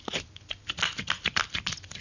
Sound effects > Other
Flarp, Goopy Toy Squishing
Flarp is a goopy toy that you press into and it makes fart-like squishing sounds. I promise i didn't use this for anything untoward Recorded using an external Rode video shotgun mic on a Zoom H1essential recorder
squish, blood, flarp, squishy, jelly, guts, gore, gross, goopy